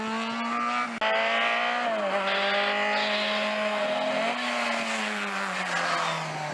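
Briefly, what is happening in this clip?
Small-engined classic racing cars running flat out one after another, their engines held at high revs with the pitch dipping and climbing again as the drivers lift and get back on the throttle through the slalom chicanes. The sound cuts abruptly from one car to the next several times.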